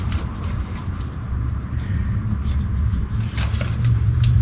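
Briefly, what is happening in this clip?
Scattered light clicks, taps and rustling as a serpentine drive belt is worked by hand around the engine's pulleys, over a steady low hum.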